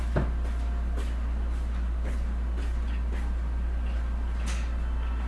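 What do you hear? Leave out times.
A steady low hum runs throughout, with scattered light clicks and knocks of things being handled.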